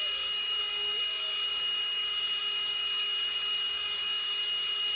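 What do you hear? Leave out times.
Wood lathe running at a steady speed with a high, even whine, while sandpaper is held against the spinning wooden workpiece under a steady hiss.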